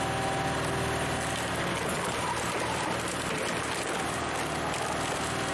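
The engine of a trailer-mounted hydraulic log splitter running steadily as it drives the ram, forcing a large log into the four-way wedge.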